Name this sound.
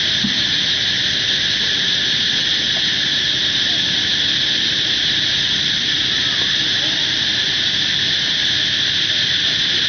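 insects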